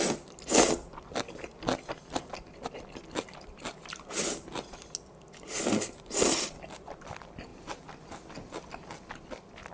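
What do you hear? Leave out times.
Close-miked chewing of spicy knife-cut noodle soup, with soft wet clicks of the mouth.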